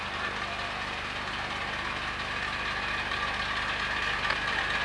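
Miniature railway train running, a steady mechanical engine-like sound without pauses that grows slightly louder toward the end.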